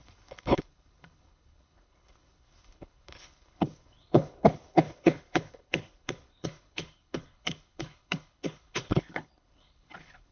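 Batoning: a mallet strikes the spine of a small Taxus Wisdom bushcraft knife with a 9 cm blade, driving it through a piece of wood to split off small kindling. A fast run of about twenty sharp knocks, three or four a second, starts about three and a half seconds in. A few lighter knocks follow near the end.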